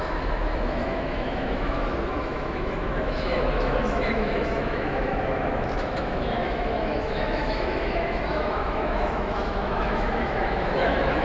Austin, Texas State Capitol, Third Floor under the dome
USA, Texas, Austin, Capitol, Dome, binaural